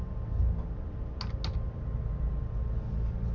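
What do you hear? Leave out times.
About five sharp clicks at a computer, like keys or buttons being pressed, spread over a steady low room hum with a faint constant tone.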